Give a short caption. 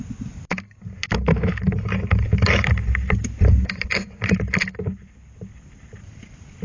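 Paintball markers firing.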